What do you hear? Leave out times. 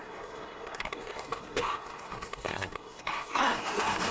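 Steady in-car road noise.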